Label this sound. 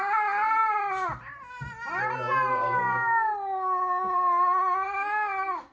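cat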